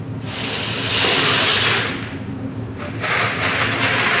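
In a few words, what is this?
aluminium foil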